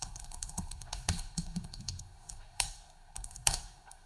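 Computer keyboard being typed, a quick, irregular run of faint key clicks with a few louder strokes.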